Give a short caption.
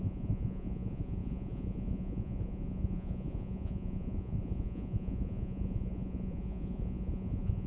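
Steady low roar of a Boeing 777-300ER passenger cabin, engine and airflow noise at an even level, with a few faint clicks.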